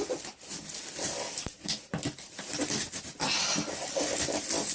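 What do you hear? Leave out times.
Orange hooked safety box cutter slitting the packing tape on a cardboard shipping box: scratching, clicking and rustling of blade and cardboard.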